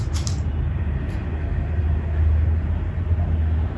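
A steady low rumble of background noise, with a faint even hiss above it and a few soft clicks near the start.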